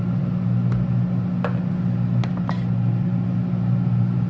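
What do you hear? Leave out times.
Lamb kidney pieces sizzling in a stainless steel frying pan.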